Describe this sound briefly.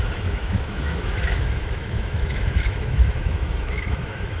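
Wind buffeting the microphone of a camera moving along a trail, a steady rough low rumble with a few faint ticks over it.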